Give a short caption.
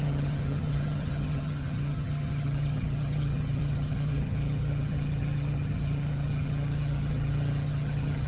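Side-by-side UTV engine running steadily as it drives along a trail.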